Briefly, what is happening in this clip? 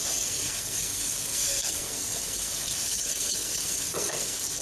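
Noodles sizzling in hot garlic oil and soy sauce in a wok while being tossed with chopsticks.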